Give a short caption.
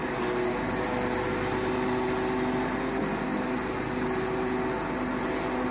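Truck engine running steadily to drive the hydraulics of a truck-mounted knuckle-boom crane unloading concrete blocks, a constant hum of several pitches.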